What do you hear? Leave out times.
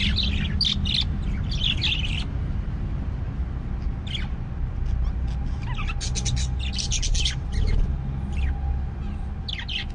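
Caged lovebirds chirping and squawking in quick clusters of short, sharp calls, over a steady low rumble.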